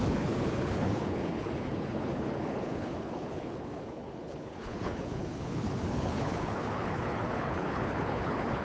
金崙海灘, Taitung County, Taiwan - At the beach
At the beach, Sound of the waves
Zoom H2n MS+XY